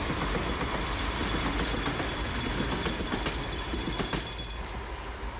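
Sarmiento line electric commuter train passing at speed close by, its wheels clattering rapidly over the rails, with a steady high ringing over the noise. The ringing stops and the train noise falls away about four and a half seconds in.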